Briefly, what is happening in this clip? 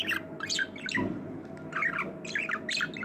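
Budgerigar chattering close up: a rapid string of short chirps, squawks and clicks.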